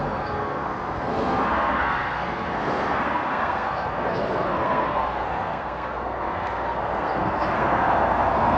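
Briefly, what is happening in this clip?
Traffic on a dual carriageway: cars, vans and lorries passing, their tyre and engine noise swelling and fading as each goes by.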